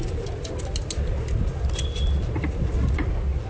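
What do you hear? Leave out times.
Small clicks and light clatter from handling an opened electric trimmer: its plastic housing and circuit board knocking and scraping as they are worked apart by hand.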